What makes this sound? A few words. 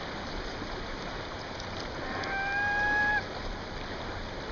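whistle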